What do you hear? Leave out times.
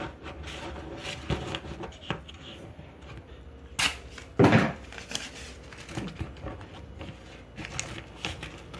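Hands rubbing, pressing and scraping on foil-lined milk-carton board, with scattered clicks and a few louder knocks.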